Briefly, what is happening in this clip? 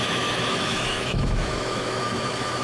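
Shop vacuum running steadily, drawing air through the extraction hose attached to an orbital sander.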